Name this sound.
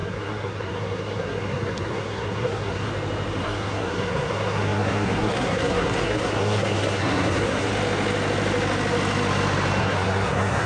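tractor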